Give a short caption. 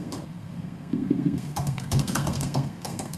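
Typing on an Apple MacBook's built-in keyboard.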